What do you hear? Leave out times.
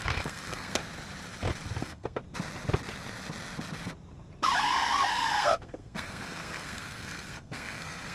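Metalwork on a tractor PTO driveshaft.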